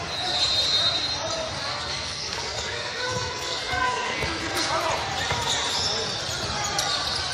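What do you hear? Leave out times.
Basketball game sounds in a large echoing hall: a ball being dribbled on a plastic-tile sport court, with indistinct voices of players and spectators and short high squeaks now and then.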